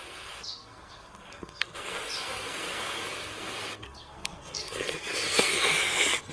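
A person eating ramen soup with rice and Spam, chewing and slurping in uneven bursts, loudest about four and a half to six seconds in.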